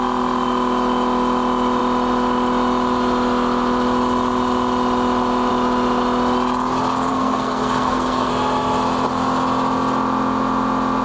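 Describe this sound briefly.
Circular sawmill running: the large belt-driven head saw spins with a loud, steady hum of several tones while a log is sawn into boards.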